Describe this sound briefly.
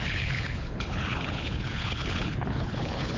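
Heavy wind rush buffeting an action camera's microphone during a fast ski descent.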